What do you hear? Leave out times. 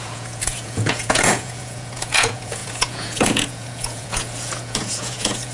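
Scattered faint plastic clicks and scrapes from a Mini Maxx tuner's housing being taken apart and its circuit board handled, over a steady low hum.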